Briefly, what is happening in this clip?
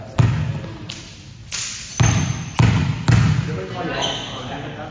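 Volleyball rally in a large gym: a series of sharp hits on the ball, echoing around the hall.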